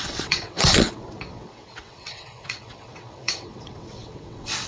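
Two sharp knocks about a second in, close together, then faint scattered clicks and ticks.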